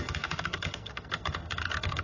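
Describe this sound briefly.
Fast touch typing on a Royal Kludge RK71 mechanical keyboard: a quick, steady stream of key clacks with a few brief pauses.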